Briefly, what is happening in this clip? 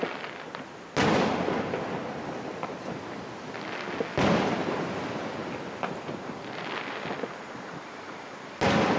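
Aerial firework shells bursting one after another.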